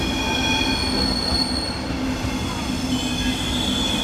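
Passenger coaches rolling slowly past with a steady low rumble from their wheels and several high-pitched wheel squeals that come and go.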